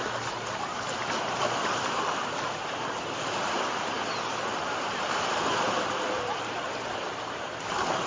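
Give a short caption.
Small sea waves breaking and washing up the sand at the water's edge.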